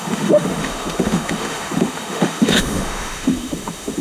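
Handling noise in a kayak: small knocks and rubs of hands and fishing gear, with one sharp knock a little past halfway.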